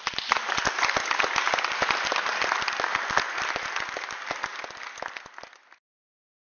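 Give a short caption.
Audience applauding.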